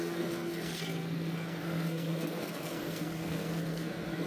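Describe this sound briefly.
Upright carpet vacuum running hard on a deep pass over very dirty carpet, its low motor hum wavering in and out while grit crunches and crackles up into the machine.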